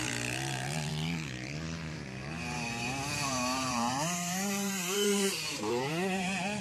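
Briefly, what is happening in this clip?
Several motocross dirt bike engines revving up and down as they ride the track, the pitch rising and falling again and again with throttle and gear changes.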